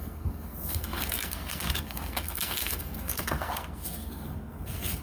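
Pokémon trading cards being handled and laid down: faint, irregular flicks, slides and light taps of card stock.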